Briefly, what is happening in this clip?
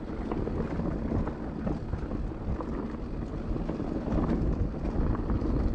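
Wind rushing over the microphone and tyres running on a dirt trail as a mountain bike descends, with scattered knocks and rattles from the bike over the bumps.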